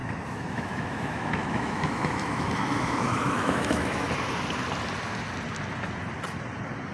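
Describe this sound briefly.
A car driving past on a residential street.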